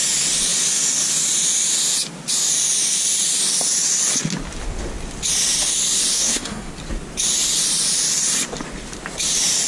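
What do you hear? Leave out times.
Aerosol spray paint can spraying in a run of hisses.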